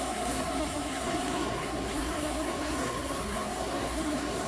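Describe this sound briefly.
Citronix 3300 continuous inkjet printer running, its ink pump circulating cleaning solvent through the system: a steady mechanical hum with a few held tones.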